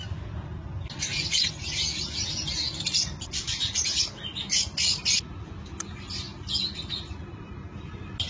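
Young lovebirds in a nest box giving harsh, raspy squawks in a run of short bursts, about seven in all, with brief pauses between.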